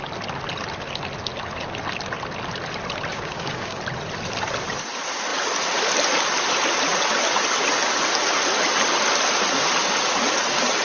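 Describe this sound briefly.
River water flowing in a steady rush.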